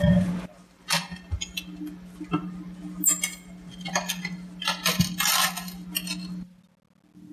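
Unpacking a microscope from styrofoam packaging: a knock as the foam is handled, then scattered light taps and clicks and brief crinkles of plastic wrapping as parts are moved in the foam tray, over a faint low hum that stops about two-thirds of the way through.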